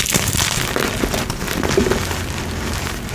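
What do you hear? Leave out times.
Hands squeezing and crumbling blocks of dyed gym chalk into powder: crisp crunching and crackling in repeated bursts, with a few single sharp snaps as pieces break.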